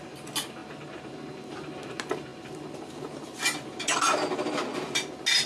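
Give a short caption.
Metal fork mashing boiled potatoes on a ceramic plate: soft scraping and squashing, with scattered sharp clinks as the tines hit the plate. The loudest clinks come late on.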